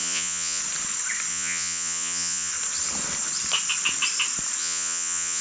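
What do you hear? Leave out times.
Steady high-pitched insect chorus of crickets or cicadas.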